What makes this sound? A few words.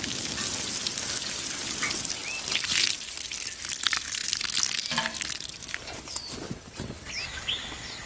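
water spray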